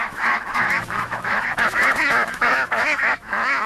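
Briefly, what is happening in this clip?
A brood of Egyptian goose goslings peeping rapidly and continuously, many short calls overlapping.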